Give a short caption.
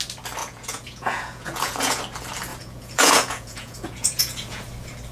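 Hard plastic and metal fishing lures clattering and clinking as they are sorted through by hand.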